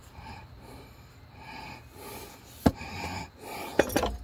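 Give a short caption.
Hand socket ratchet clicking in short runs as a nut is tightened on a steel leaf spring hanger bolt, with scattered metal knocks and taps from the tool and bracket.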